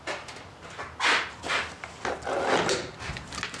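Handling noise from fishing rods and reels being moved about on a carpeted boat deck: soft rubs and rustles with a few light knocks and clicks.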